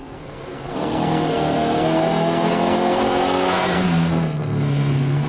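Volvo Amazon rally car approaching hard on a gravel road, its engine rising in pitch and growing louder. Its note drops as it passes, about four seconds in, and gravel crackles under the tyres as it goes by.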